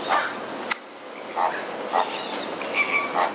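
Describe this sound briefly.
Repeated short, harsh animal calls, coming irregularly.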